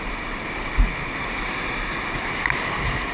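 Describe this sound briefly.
Whitewater rapids rushing steadily around a paddle raft.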